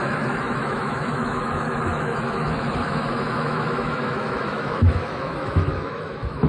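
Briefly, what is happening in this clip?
Glass electric kettle switched on and heating water.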